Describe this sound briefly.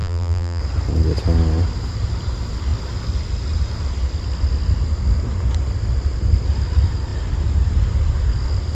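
Insects, crickets by the sound of it, trilling steadily in one high pitch, with short breaks, over a low steady rumble.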